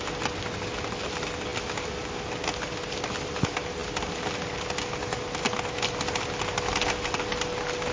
Maribor, Slovenia - rain from a 6th story window
rain from a 6th story window of hotel city, courtyard side